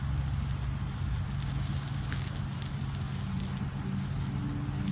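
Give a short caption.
Campfire burning under a cooking steak: a steady hiss with a few faint crackles, over a steady low hum.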